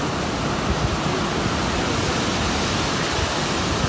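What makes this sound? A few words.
waterfall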